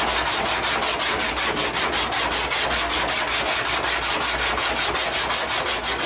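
Hand block-sanding of thin body filler on a car's door and quarter-panel seam with 80-grit sandpaper: quick, even back-and-forth rasping strokes, about six a second. The paper is cutting quickly.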